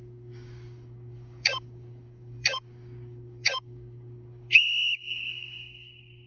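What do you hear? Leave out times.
Workout interval timer counting down.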